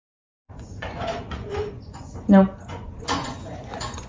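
Wire dog crate's metal gate clinking and rattling as a hand works it, in a string of light metallic clicks starting just under a second in, with a sharp spoken "No" about two and a half seconds in.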